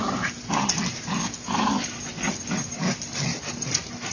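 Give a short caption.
Two small dogs play-fighting and tugging at a stuffed toy hung from a rope, with scuffling, short clicks and rustles, and low growls now and then.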